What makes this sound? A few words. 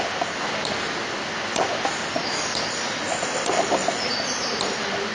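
computer mouse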